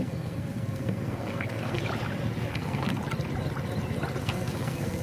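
Water trickling and splashing, with scattered small clicks and a faint steady hum.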